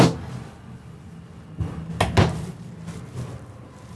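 Flip-up overhead wooden cabinet door pulled shut with a sharp knock. About two seconds later come two more quick clicks, close together.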